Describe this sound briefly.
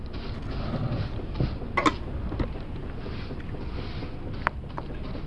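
Metal paint tins and their lids being handled.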